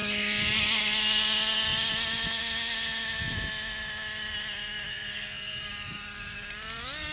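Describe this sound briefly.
Traxxas Revo 3.3 RC monster truck's two-stroke nitro engine running at high revs, a high whine that climbs, holds, eases off and climbs again.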